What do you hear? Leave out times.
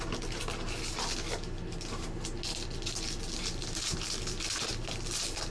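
Foil trading-card pack crinkling and tearing as it is opened by hand.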